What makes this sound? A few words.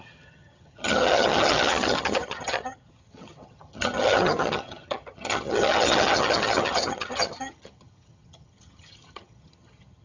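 lawn mower engine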